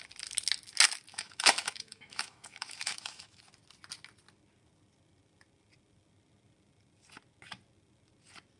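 Foil wrapper of an Upper Deck hockey card pack being torn open and crinkled, with several sharp rips, for the first three seconds or so. Then it goes quiet except for a few soft clicks of the cards being handled near the end.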